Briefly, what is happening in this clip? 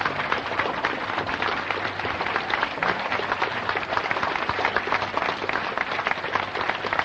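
An audience applauding steadily, many hands clapping at once, with a steady low hum underneath from a portable cassette recording.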